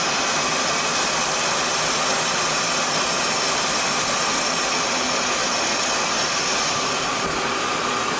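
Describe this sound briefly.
Twin jet engines of an F-18 running at ground idle, picked up in the open cockpit as a steady rushing hiss with high whining tones.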